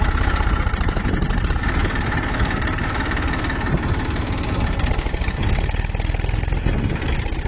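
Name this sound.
tractor engine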